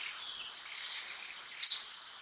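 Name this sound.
bird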